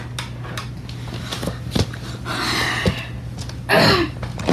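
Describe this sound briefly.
Scattered plastic clicks and taps of a fire alarm pull station being closed and handled after a reset.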